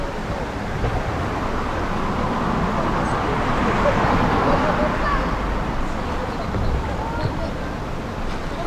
Pont de la Côte de Clermont, Côte de Clermont, Clermont-le-Fort, France - Pont de la Côte
river, bird, walke, r water, kayaker
France métropolitaine, France, 25 September 2022, 15:20